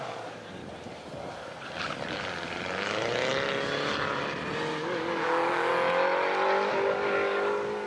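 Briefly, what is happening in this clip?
Rally car engines racing along a tarmac special stage, the engine note rising through the revs and dropping back at gear changes and lifts for corners.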